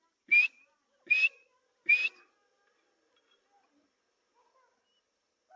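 Francolin (teetar) giving three loud, short whistled calls about a second apart, each sliding sharply up in pitch.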